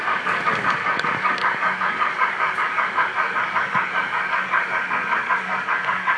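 HO-scale model passenger train running around the layout: a steady rhythmic hissing pulse, about five or six beats a second, with a few light clicks.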